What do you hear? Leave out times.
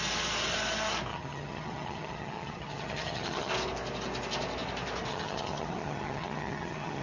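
Foley Belsaw circular sawmill blade cutting through a poplar log.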